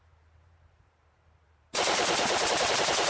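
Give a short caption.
AR-15 with a Wolf A1 gas-piston upper, a Taiwanese Type 91 pattern, firing 5.56 in full auto.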